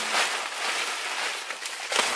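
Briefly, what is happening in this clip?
Plastic tarpaulin rustling and crinkling as it is handled.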